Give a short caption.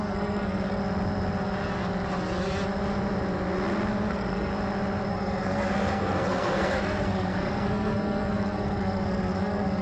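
Electric motors and propellers of a camera drone in flight, a loud steady hum with several overtones that waver only slightly.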